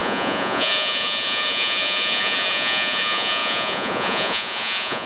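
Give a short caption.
A sawmill head rig running with its large circular saw, making a loud, steady mechanical noise.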